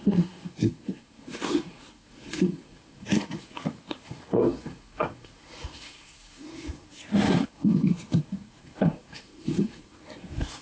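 Wooden parts handled and set together by hand: scattered light knocks and rubs of wood on wood.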